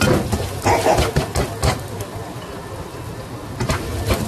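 Spatula scraping and knocking against a nonstick wok while stir-frying rice: a scatter of sharp knocks, a quieter lull in the middle, then a loud knock near the end.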